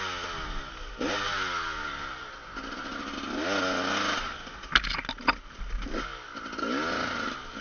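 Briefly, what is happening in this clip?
KTM enduro motorcycle engine revving up and down over and over as it is ridden through mud and over rocks.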